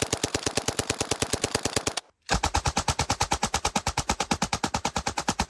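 Auto-Ordnance Thompson submachine gun in .45 ACP firing on full auto, a steady string of about ten shots a second. The string breaks off just over two seconds in, then a second long string runs on and stops just before the end.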